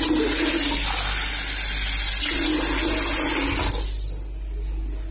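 Kitchen tap running water into a glass, shut off sharply about three and a half seconds in.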